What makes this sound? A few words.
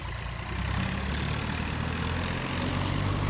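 truck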